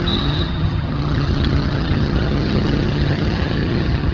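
Steady low outdoor rumble on the open pitch, with a faint thin high tone lasting under a second near the start.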